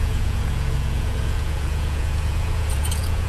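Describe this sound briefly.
A 1966 Plymouth Barracuda Formula S's 273 V8 runs as a steady low rumble while the car creeps into the shop.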